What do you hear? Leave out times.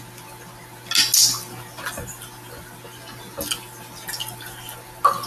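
Close-miked eating of mussels in sauce: a handful of short, wet smacks and clicks.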